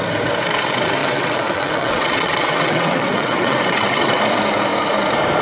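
OO gauge model Class 37 diesel locomotive running along the track, giving a steady engine-like running sound.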